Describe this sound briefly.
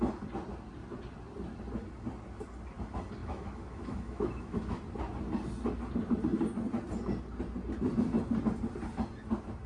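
Inside a JR 381 series limited-express electric train under way: wheels clacking over the rail joints over a steady low rumble.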